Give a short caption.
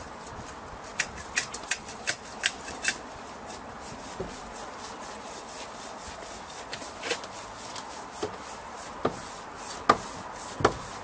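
A copper ground rod being water-jetted into clay soil: a steady hiss with frequent irregular sharp clicks and knocks as the hose-fed pipe is worked down into the ground.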